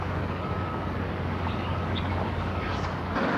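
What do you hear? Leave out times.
Vehicle engine running with a steady low hum.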